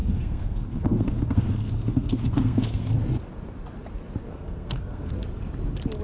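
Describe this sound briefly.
Indistinct voices of people talking in the background over a steady low rumble.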